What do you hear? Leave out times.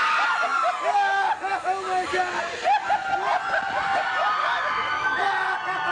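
Ride passengers screaming and yelling during the drops of a free-fall drop-tower ride, several voices at once.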